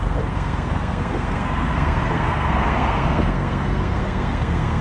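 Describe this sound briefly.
Car driving on city roads.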